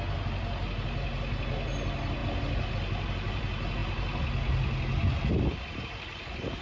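A vehicle engine idling steadily, mixed with wind buffeting the microphone. The low rumble eases off about five seconds in.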